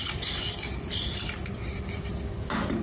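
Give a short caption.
Quick runs of small plastic clicks and scraping as an LED bulb's metal screw base is twisted in and out of a plastic screw-in lamp socket, in several bursts.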